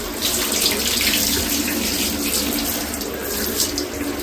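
Water spraying steadily from a handheld shower head onto a wet puppy's coat and splashing into a shower tray.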